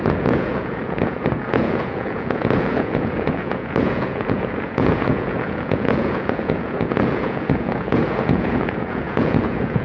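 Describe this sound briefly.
Many fireworks going off at once in a dense, unbroken barrage of bangs and crackles.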